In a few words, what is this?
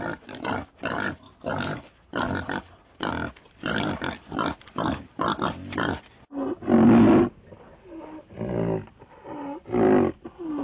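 pig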